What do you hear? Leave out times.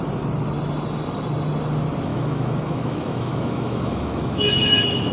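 Marker on a whiteboard.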